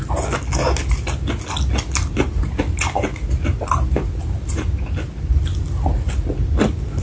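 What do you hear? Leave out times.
A person chewing crunchy raw vegetable salad close to the microphone: a string of small, irregular crunches and clicks. A faint low steady hum lies underneath.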